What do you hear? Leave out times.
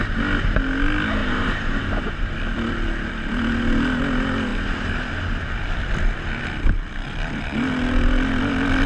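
2006 Beta RR450 four-stroke single-cylinder trail bike engine under way off-road, its pitch rising and falling again and again as the throttle opens and closes through the gears.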